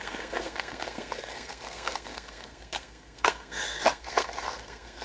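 Rustling and crunching of things being handled, with a few sharp clicks and crackles about three and a half to four seconds in.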